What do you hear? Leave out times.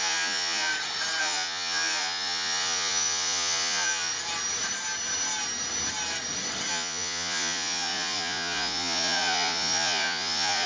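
Angle grinder with an abrasive disc grinding a steel knife blade forged from a brake disc: a continuous harsh grinding noise over the motor's high whine, which wavers up and down in pitch as the disc is pressed against the steel.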